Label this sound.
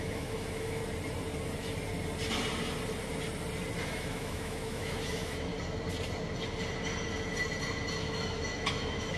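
TIG welder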